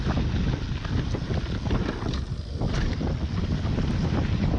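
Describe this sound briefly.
Wind buffeting the microphone during a fast mountain-bike descent, with the tyres rolling over gravel and frequent short knocks and rattles from the bike over bumps.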